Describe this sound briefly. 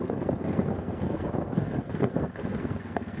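Car on the move: a steady low engine drone with road and tyre noise.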